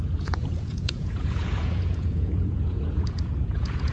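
Small waves lapping onto a pebble beach, their wash swelling about one and a half seconds in and again near the end, with a few faint clicks. Wind rumbles on the microphone throughout.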